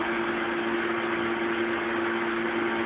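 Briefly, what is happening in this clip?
Steady low electrical hum of two tones over an even hiss, with four faint short clicks spread through it.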